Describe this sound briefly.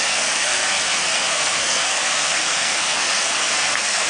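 Waterfall's steady rush of falling water, an even hiss that stays the same throughout.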